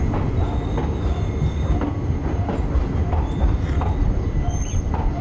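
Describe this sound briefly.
Passenger train coaches rolling slowly out of a station, heard from the coach doorway. A steady low rumble runs under irregular clicks and knocks from the wheels and track, with many short, high-pitched wheel squeals.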